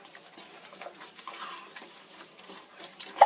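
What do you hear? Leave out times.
Soft wet squishing and small clicks of a hand mixing and squeezing cooked white rice with mutton curry on a banana leaf.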